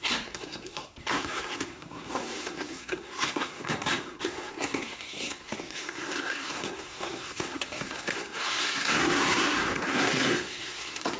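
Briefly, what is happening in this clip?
Cardboard packaging being handled and opened by hand: flaps and inserts pulled open, scraping and rustling, with a few sharp knocks.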